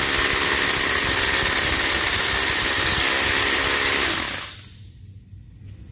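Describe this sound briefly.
Corded electric drill with a half-inch concrete bit boring anchor holes into a concrete floor.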